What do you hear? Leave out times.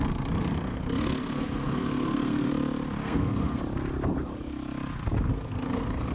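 Husqvarna TE510 dirt bike's single-cylinder four-stroke engine under way off-road, its revs rising and falling with the throttle.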